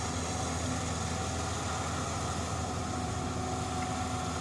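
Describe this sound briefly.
Caterpillar E120B hydraulic excavator's diesel engine running steadily as it digs and loads earth, its pitch shifting with the hydraulic load.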